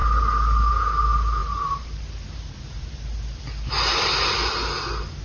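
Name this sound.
breathing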